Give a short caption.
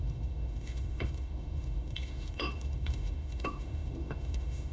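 Kitchen cooking sounds.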